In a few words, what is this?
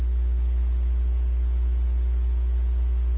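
electrical hum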